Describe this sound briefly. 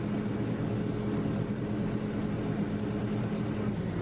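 Tractor engine running steadily, heard from inside the cab, as the tractor pulls a roller that packs down snow.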